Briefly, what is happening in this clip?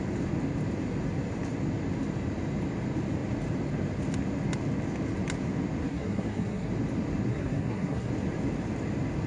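Steady airliner cabin noise on a night landing approach: jet engines and rushing airflow as an even low rumble, with a faint steady whine above it.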